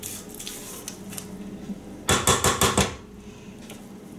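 A spatula scraping creamed butter mixture off a stand mixer's beater and the sides of its stainless steel bowl, with light scrapes and small clicks. A little over two seconds in comes a quick run of about six sharp knocks of the spatula against the beater and bowl.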